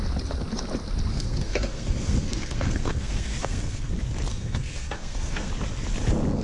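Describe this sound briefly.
Wind buffeting the microphone of a bike-mounted action camera while a mountain bike rides fast down a rough dirt forest trail, with tyre rumble and frequent rattles and knocks from the bike over roots and bumps.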